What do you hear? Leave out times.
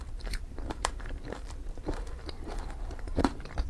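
Close-miked eating sounds: crisp crunching and chewing of crispy fried pork belly, many sharp crackles in a row.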